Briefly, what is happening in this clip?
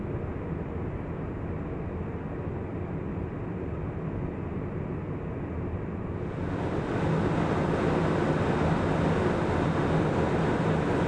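Steady flight-deck noise of an Airbus A350-900 on final approach: an even rush of airflow and engine noise.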